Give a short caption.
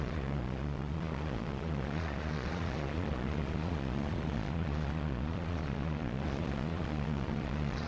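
2014 Yamaha FZ-09's three-cylinder engine running under way.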